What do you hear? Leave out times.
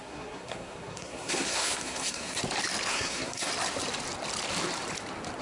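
Water splashing and sloshing close by.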